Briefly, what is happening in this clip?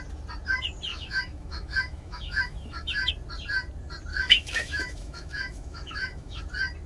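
A flock of chickens calling, Light Sussex hens and a rooster among them.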